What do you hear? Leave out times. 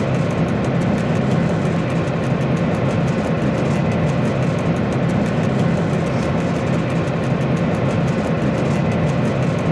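Steady drone of a Dr12 diesel locomotive's engine and running gear, heard from inside the driver's cab as it runs along the track.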